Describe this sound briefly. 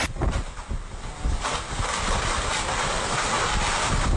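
Gale-force wind rushing and buffeting the phone's microphone in a loud, steady roar.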